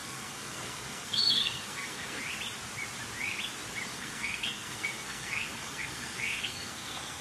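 Male narcissus flycatcher singing: a loud high note about a second in, then a run of short phrases, each a low note sweeping sharply upward, repeated about twice a second and ending with a high drawn-out note.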